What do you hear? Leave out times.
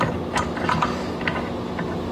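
Scattered light clicks and taps of hand tools and small-engine parts being handled during work to remove a flywheel.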